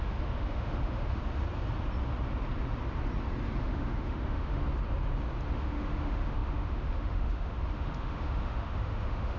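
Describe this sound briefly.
Steady low rumble of city traffic.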